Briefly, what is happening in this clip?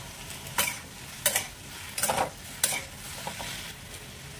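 Cubed pumpkin and potato sizzling in oil in a steel kadhai.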